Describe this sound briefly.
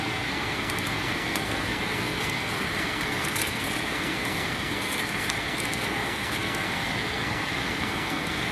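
Boeing 787 Dreamliner's cabin noise on descent: engine and airflow noise heard through the fuselage as a steady hiss with a faint hum.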